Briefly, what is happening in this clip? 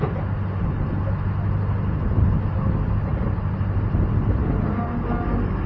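A pickup truck idling with a steady low hum while it backs slowly under a fifth-wheel trailer.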